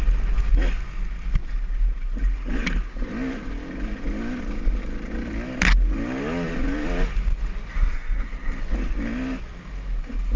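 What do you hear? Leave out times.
Off-road dirt bike engine revving up and down as the throttle is worked over rough singletrack, with a steady low rumble of wind on the microphone. A few sharp knocks from the bike hitting bumps.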